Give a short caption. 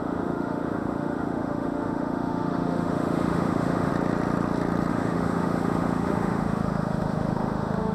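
Snowblower engine running steadily under load while the machine throws snow out of its chute.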